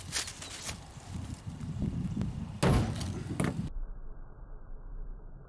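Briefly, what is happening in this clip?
Bronze sword blade striking a car's roof edge and door frame.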